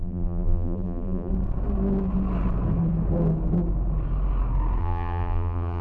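Engine and road noise heard inside a moving vehicle: a steady low rumble with an engine note that wavers in pitch.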